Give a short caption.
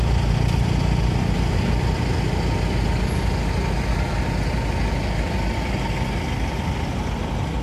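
Low, steady rumble of a motor vehicle's engine running close by, with a couple of short knocks.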